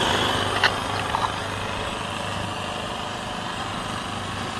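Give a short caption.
Homemade steam boiler and small model steam engine running.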